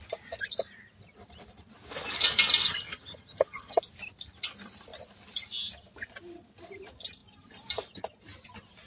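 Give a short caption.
Young francolins (teetar) dust-bathing in a basin of dry soil: scattered clicks and patters of scratching and pecking in the grit, with soft clucking calls.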